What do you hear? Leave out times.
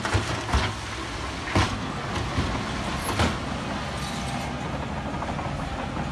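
Heavy diesel earthmoving machine running steadily.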